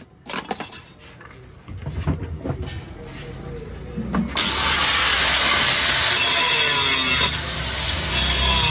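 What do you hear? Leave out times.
Metal clinks and knocks of cookware being handled.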